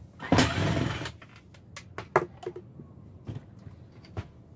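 Cordless drill running briefly, for under a second, backing a screw out of the plastic ceiling shroud of an RV air conditioner. This is followed by several light clicks and knocks of the plastic shroud being handled.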